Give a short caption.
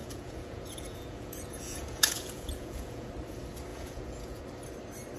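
Hand pruning shears snipping lemon stems off the tree.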